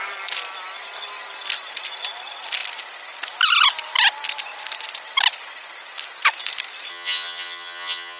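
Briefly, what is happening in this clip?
Scattered light metallic clicks and ticks of wire spokes being worked into a motorbike wheel hub and rim.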